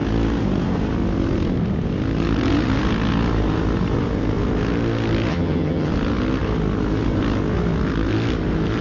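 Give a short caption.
Dirt bike engine running under changing throttle while riding through sand, its revs rising and falling, with wind buffeting the action-camera microphone.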